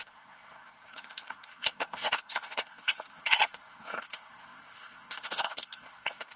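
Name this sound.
power drill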